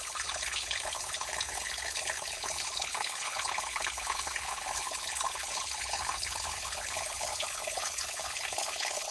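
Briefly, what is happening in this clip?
Small creek water trickling over limestone bedrock: a steady running-water sound.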